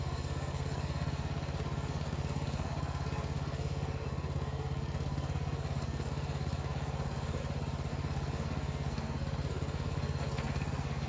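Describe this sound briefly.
Woodland Mills HM-126 portable sawmill's gas engine idling steadily while the head stands still, not cutting.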